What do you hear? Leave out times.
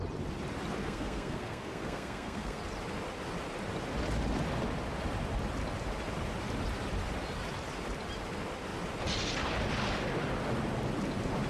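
Thunderstorm: steady rain with thunder rolling and breaking several times.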